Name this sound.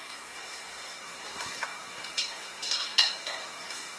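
equipment handling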